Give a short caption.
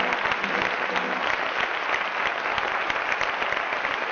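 An audience applauding steadily, a dense clapping that holds its level throughout.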